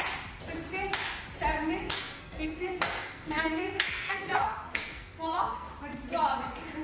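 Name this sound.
clapping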